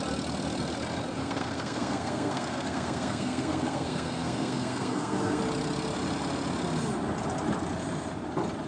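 Heavy diesel engines running hard under load as a loaded Ashok Leyland lorry strains to drive out of soft mud with a crane pulling it. A short sharp knock comes about eight and a half seconds in.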